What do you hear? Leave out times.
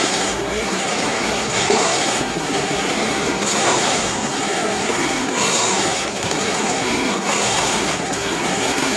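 Flatbed direct-to-garment T-shirt printer running.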